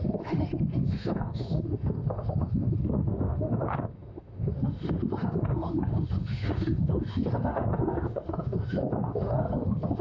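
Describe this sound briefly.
Running noise of an Indian Railways express train heard from an open door of a moving coach: a continuous rumble and rattle of the wheels on the track, with wind buffeting the microphone.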